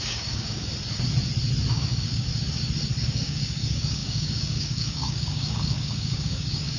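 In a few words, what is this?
crickets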